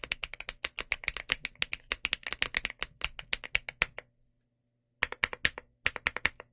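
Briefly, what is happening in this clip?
Fast typing on KiiBoom Topaz linear switches in a stock Rainy75 keyboard with a polycarbonate plate and double-shot ABS Cherry-profile keycaps: a dense run of keystroke clacks.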